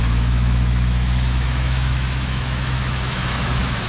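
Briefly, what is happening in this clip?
Heavy rain falling steadily, with a motor vehicle passing on the wet road.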